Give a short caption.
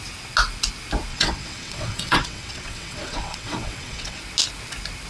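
Wooden spoon stirring thick choux pastry dough in a stainless steel saucepan: faint, irregular clicks and knocks as the spoon strikes the pan. The dough is being worked over low heat to dry it out without catching on the bottom.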